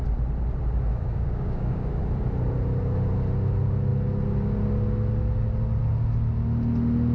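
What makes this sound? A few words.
car engine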